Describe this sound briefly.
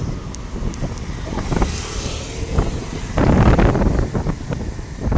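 Road traffic going past, a low rumble with wind buffeting the microphone.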